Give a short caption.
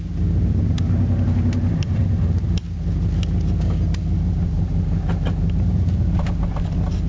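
Chevrolet 305 V8 pickup engine running steadily under load, heard from inside the cab while the truck crawls over rough ground in four-wheel-drive low, with scattered rattles and knocks.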